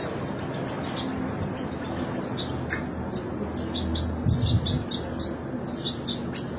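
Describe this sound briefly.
European goldfinches chirping.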